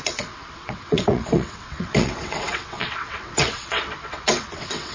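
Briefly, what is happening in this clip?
Sparse, light clicks and taps of an Allen wrench and small screws being worked on an EFI throttle body, loosening the screws of the idle air control motor.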